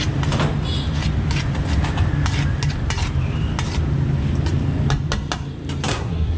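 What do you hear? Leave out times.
Metal tongs clinking and scraping against a stainless steel mixing bowl as a dressed salad is tossed.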